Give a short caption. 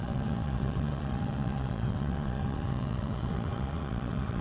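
Steady engine drone with a low rumble and a faint, even whine above it.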